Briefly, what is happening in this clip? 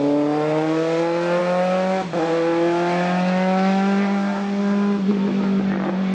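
Racing car engine at full throttle, its pitch climbing steadily and dropping back a few times, as a car accelerates hard through the gears.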